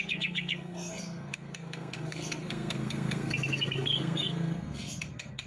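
Greater green leafbird (cucak ijo) calling: a quick rattling run of high chirps at the start, sharp clicking notes scattered through, and another short run of chirps about three and a half seconds in. Under it runs a steady low hum that eases off near the end.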